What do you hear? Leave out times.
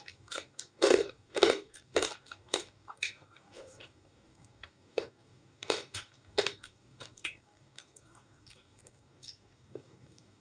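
Chewing and crunching of crispy fried tilapia, in uneven bursts of sharp crunches with quieter stretches between them.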